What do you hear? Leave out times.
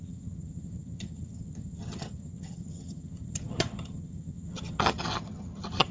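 Hand sanding on a small die-cast metal model car, a dense scratchy rubbing in two long spells with short clicks and taps around them, over a steady low hum.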